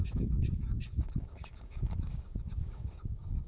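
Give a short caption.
Chukar partridges calling among the rocks, over a steady low rumble, with scattered short clicks.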